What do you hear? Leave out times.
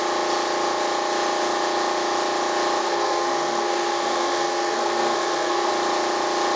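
Air spray gun hissing steadily as it sprays primer onto the model jet's fuselage, over a steady machine hum holding several fixed tones.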